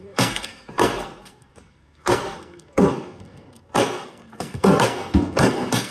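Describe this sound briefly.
Gunshots from other shooters along the firing line.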